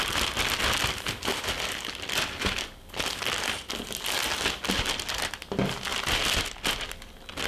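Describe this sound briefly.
Thin plastic bag crinkling and rustling as it is worked by hand to mix flour and sugar into pancake mix, in several bursts.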